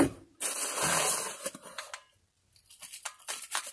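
Clear plastic wrapping crinkling and tearing as a flashlight is handled out of its cardboard box, opening with one sharp loud knock. About a second of rustling tear follows, then a brief pause, then a run of small crackles and clicks near the end.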